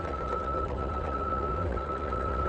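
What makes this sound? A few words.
backup alarm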